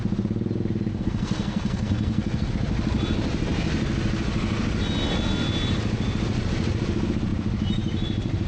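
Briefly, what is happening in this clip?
Motorcycle engine running in jammed traffic.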